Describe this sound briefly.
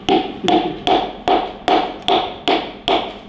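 A hammer striking metal in a steady rhythm.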